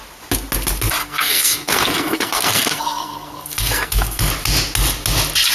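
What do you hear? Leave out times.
Vegetables handled by hand in a plastic bowl and on a counter: irregular knocks, clatters and crackling rustles as eggplant slices and other produce are grabbed and piled.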